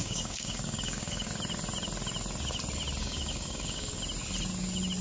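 Night insects chirping: a steady high-pitched buzz with a faint chirp repeating about three times a second, over a low rumble. A single sharp click sounds about half a second in.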